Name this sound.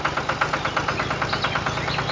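engine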